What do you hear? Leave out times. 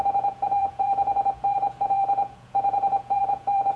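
Morse code on the 40 m band from a ham radio transceiver.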